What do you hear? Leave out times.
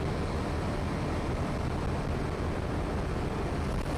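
A motorbike riding through city traffic: steady engine and road noise, heavily mixed with wind rushing over the microphone.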